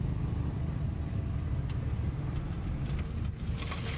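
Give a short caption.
Caterpillar 320D2 L excavator's diesel engine running steadily as the machine digs and swings through gravel.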